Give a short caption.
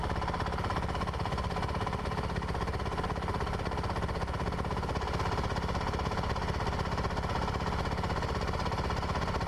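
Motorcycle engine idling steadily with a fast, even pulse, heard up close from the bike itself.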